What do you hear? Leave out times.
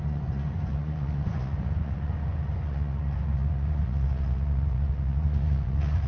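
Volvo Plaxton President double-decker bus under way, heard from inside on the upper deck.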